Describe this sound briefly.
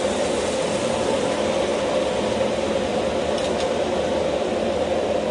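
A steady machine-like drone with a hum in it, holding level throughout.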